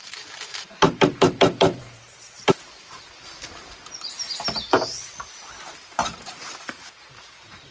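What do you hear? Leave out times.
Hand coffee grinder being cranked.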